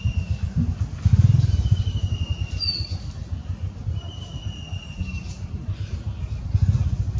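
A small motor idling with a steady low rumble. Over it, a thin high descending whistle repeats every two to three seconds, and a short sharper high note comes a little past two and a half seconds in.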